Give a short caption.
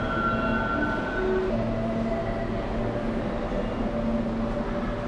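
New York City subway train running: a steady rumble with a few held whining tones.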